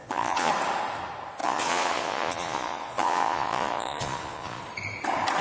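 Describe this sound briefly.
Racquetball rally in doubles play.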